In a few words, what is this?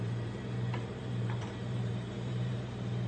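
ice cream machine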